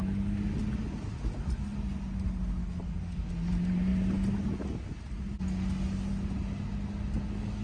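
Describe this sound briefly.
Infiniti G35 sedan's 3.5-litre V6 exhaust with the muffler deleted for blast pipes (resonator and cats kept), heard from inside the cabin while driving. The engine note rises in pitch as the car accelerates and drops back several times over a steady rumble, with a rougher rasp during the longest pull.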